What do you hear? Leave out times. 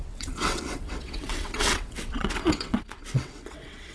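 Close-miked chewing and crunching of chocolate-coated ice cream bars.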